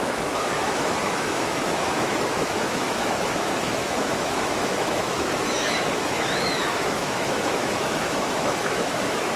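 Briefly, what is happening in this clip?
Steady rushing of a small waterfall pouring over boulders in a rocky forest stream.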